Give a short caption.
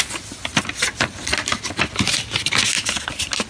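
A sheet of origami paper being folded edge to edge and creased by hand.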